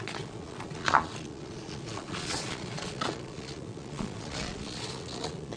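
A page of a picture book turned by hand: a short paper rustle about a second in, then a few faint rustles and soft clicks over quiet room tone.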